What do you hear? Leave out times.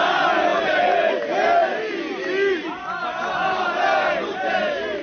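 A crowd of protesting workers, many voices shouting at once, loud and unbroken.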